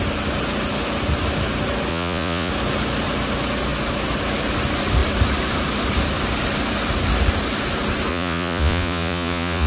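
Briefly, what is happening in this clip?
Moss-treatment spray hissing from a hose spray gun onto terracotta roof tiles, with a steady mechanical hum underneath.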